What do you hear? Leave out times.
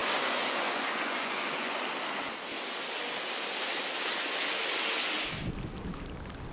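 Torrential rain.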